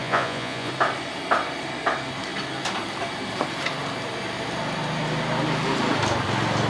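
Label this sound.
ratchet wrench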